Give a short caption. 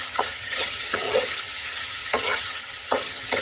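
Spatula stirring and scraping chicken mince and peas in a non-stick kadai while it is dry-fried (bhuna) with spices.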